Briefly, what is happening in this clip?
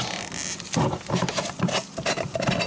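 Light, scattered clicks and knocks from a glass mason jar and its metal screw lid being handled and opened.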